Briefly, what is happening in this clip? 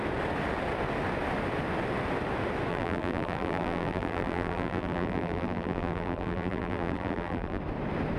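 Steady rush of wind and road noise from a moving vehicle, heard on a mounted action camera's microphone.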